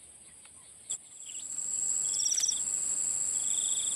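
Insects trilling in the swamp vegetation: a steady high buzz joined by pulsed trills, with a short, louder burst of rapid pulses about two and a half seconds in. The first second is quiet and ends in a click.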